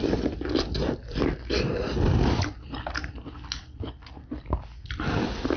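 A person biting and chewing corn on the cob, a run of crisp crunches as the kernels are bitten off the cob. The crunches thin out in the middle and pick up again near the end.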